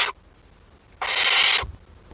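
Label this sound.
barn owl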